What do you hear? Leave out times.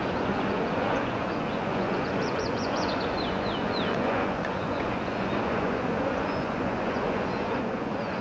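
Steady rushing outdoor background noise.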